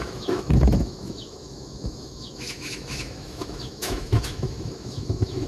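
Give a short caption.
Scattered knocks, scrapes and rustles of beehive handling as the bottom board is worked out of a foam hive.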